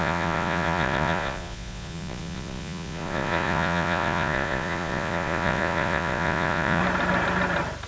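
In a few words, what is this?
sewing machine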